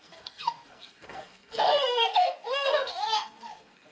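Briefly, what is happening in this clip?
Babies laughing.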